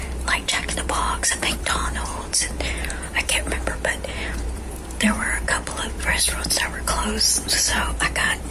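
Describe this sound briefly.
A woman whispering close to the microphone in soft, unpitched breathy strokes, over a steady low hum.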